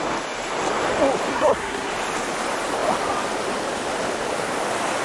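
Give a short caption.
Whitewater of a rocky jungle stream rushing and cascading over boulders, a steady, dense hiss.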